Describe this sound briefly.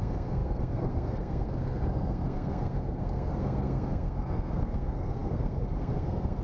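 Honda CMX250C Rebel's air-cooled parallel-twin engine running at a steady road speed, heard from a handlebar-mounted camera, with wind noise over the microphone and the rush of the ride.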